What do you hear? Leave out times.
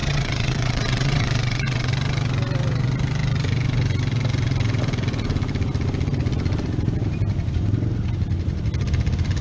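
ATV engine running steadily at low speed under load as it tows a dirt bike on a strap.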